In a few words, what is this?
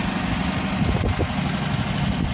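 van engine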